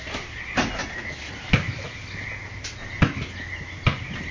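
A basketball bouncing on hard ground: four separate thuds at uneven intervals, over a steady high-pitched background noise.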